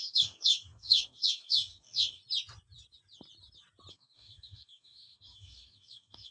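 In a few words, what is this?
chicks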